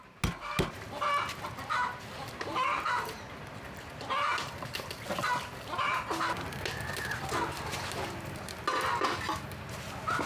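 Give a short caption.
Chickens clucking and calling again and again.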